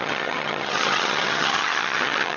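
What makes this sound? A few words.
ice skates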